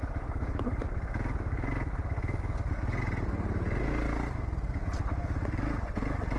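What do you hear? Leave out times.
Single-cylinder dual-sport motorcycle engine running steadily as the bike is ridden over a rough dirt trail, with scattered rattles and clicks.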